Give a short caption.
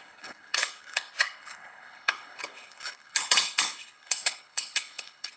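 Irregular metallic clicks and clinks as the internal parts of an old Sears Kenmore hair dryer are handled and fitted into its bare metal housing during reassembly.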